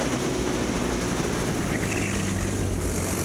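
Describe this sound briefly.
Kid kart's small two-stroke engine running hard at race pace, its pitch climbing and dropping as it accelerates and slows through the lap, over steady wind and road hiss.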